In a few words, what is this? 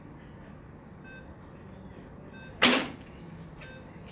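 patient monitor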